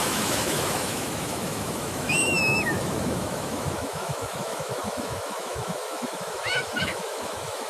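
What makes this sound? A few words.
ocean surf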